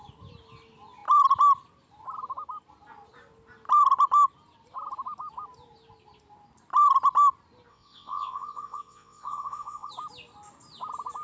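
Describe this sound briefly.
Zebra dove (perkutut) singing.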